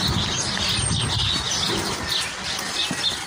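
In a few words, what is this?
birds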